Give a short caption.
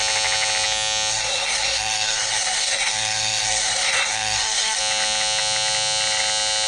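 Cordless metal-bodied hair trimmer running with a steady buzz as its blade cuts a beard's cheek line.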